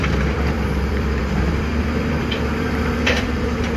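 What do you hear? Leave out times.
Caterpillar tracked hydraulic excavator's diesel engine running steadily under work, with a few sharp knocks.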